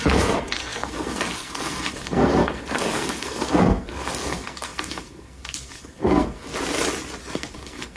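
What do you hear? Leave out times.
Baked, dyed gym chalk being crushed and crumbled: flaky and crunchy, an irregular run of crunches, with a few sharper, louder cracks among them.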